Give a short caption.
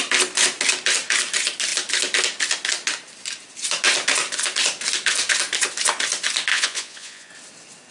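A deck of oracle cards being shuffled by hand.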